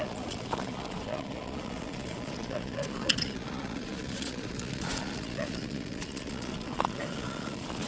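Dry twigs and grass crackling and snapping underfoot in scrub, over a steady low hum of a car engine left idling.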